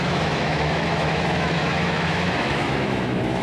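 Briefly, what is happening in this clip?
Several racing quads, among them a Honda TRX450R with its single-cylinder four-stroke engine, running flat out around a dirt flat track. The engines rise and fall in pitch again and again as the riders accelerate out of the turns and back off into them, passing in a pack.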